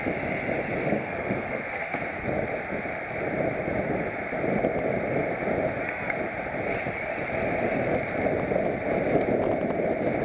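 Steady wind rushing over a helmet-mounted camera's microphone while riding a road bike.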